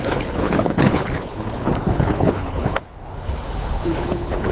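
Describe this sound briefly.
Corrugated plastic (coroplast) shelter panels being handled as the shelter is taken down: irregular rattling, flexing and knocking.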